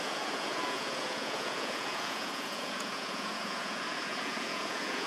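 Steady outdoor background noise, an even rushing hiss with no distinct events.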